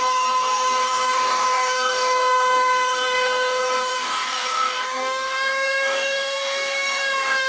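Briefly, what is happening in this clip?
Router spindle of a homemade CNC machine running at high speed with a steady high whine.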